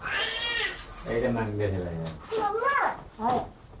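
A toddler's high-pitched wordless vocal sounds, wavering and gliding up in pitch, mixed with a lower adult voice speaking in the middle.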